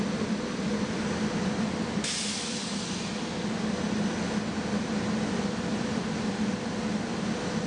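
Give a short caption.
SEPTA Silverliner IV electric commuter train standing at the platform, its onboard equipment running with a steady low hum and a faint high whine.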